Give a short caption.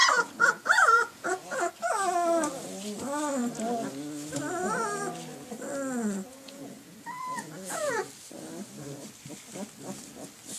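Several young Bernese Mountain Dog puppies whining and crying over one another in high, gliding calls.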